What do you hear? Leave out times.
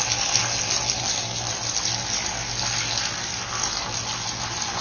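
Jalebi batter frying in hot oil in a kadhai.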